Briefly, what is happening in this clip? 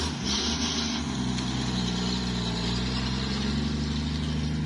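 Engine of a heavily loaded Toyota Land Cruiser hardtop working along a muddy track, its revs rising and falling as it crawls over the ruts and growing louder as it draws near and passes.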